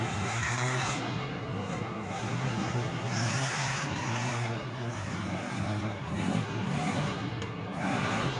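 Monster truck engine revving hard in repeated surges, its pitch rising and falling as the truck spins its tyres in the dirt and turns.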